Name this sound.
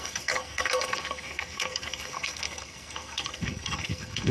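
water splashing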